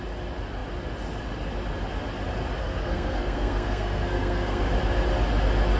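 TransPennine Express Class 185 diesel multiple unit pulling out along a station platform. It makes a steady low diesel drone that grows louder as the train moves off past the microphone.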